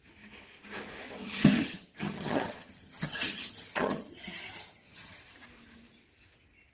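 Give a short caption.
Parboiled paddy rice being scooped with a metal scoop into a metal basin: dry grain rustling and hissing in short scrapes.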